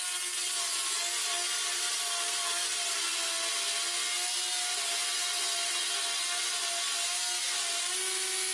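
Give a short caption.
Plunge router running at speed with a steady high whine, cutting along a straight guide in particleboard.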